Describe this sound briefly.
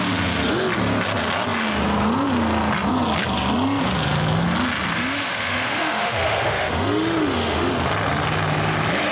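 Mega truck and buggy engines revving hard at full throttle. The pitch climbs and drops again and again as the drivers accelerate and let off.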